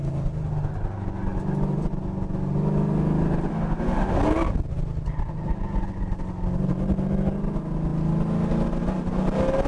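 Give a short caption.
GM LS7 7.0-litre V8 of a track car, heard onboard as it is driven hard around an autocross course; the engine note climbs and drops again and again as it accelerates and lifts off between corners.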